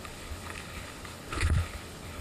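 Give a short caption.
Skis and ski poles shuffling and knocking in snow as a skier shifts position. A few sharp knocks stand out.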